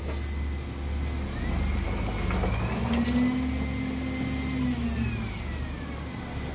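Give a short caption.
SDLG 936 wheel loader's diesel engine running while the bucket is tilted and the lift arms are raised and lowered, with the hydraulics whining in pitches that rise and fall several times.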